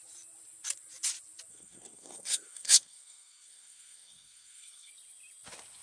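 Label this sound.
knife cutting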